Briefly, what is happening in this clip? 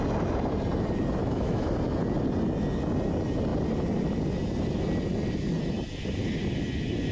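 FPV drone motors and propellers whirring in flight: a loud, steady buzz with a thin high whine over it, dipping briefly a couple of times.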